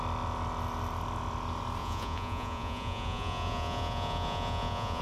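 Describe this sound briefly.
iKer dual-cylinder portable tire inflator running steadily while pumping up a car tire, its pistons beating a rapid, even pulse.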